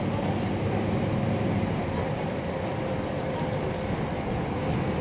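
Mercedes-Benz city bus's inline six-cylinder diesel engine running steadily, heard from inside the bus.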